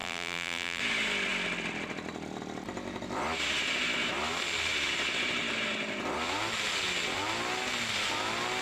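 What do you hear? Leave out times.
Small two-stroke brush-cutter-type engine driving a homemade outboard's shaft: two pulls on the recoil starter.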